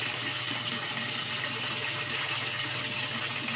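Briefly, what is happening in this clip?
Top-load washing machine filling.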